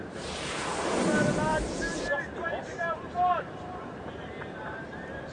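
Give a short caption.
Cricket stadium ambience with scattered distant voices and shouts.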